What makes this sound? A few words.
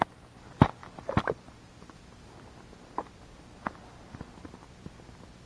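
tip-up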